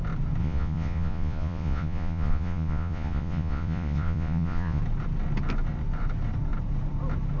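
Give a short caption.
Engine of a snow-plow machine running steadily, with a continuous low drone.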